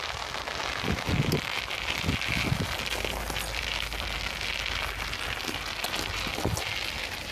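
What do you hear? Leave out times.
Bicycle tyres crunching and crackling as they roll over ice and crusted snow, with a few low thumps.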